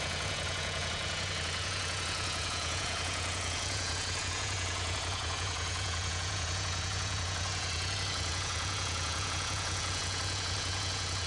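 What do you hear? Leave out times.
Ducati Scrambler Urban Enduro's 803 cc air-cooled L-twin idling steadily through its stock exhaust.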